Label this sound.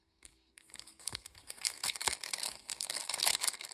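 foil wrapper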